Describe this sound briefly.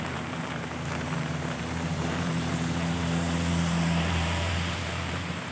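Steady rain falling on a wet street, with cars and a motorbike driving past on the wet road.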